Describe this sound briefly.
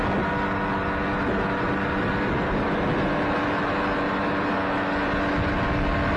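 Jet boat's engine running under way, with water rushing and spraying along the hull.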